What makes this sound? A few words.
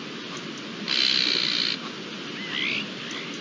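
bird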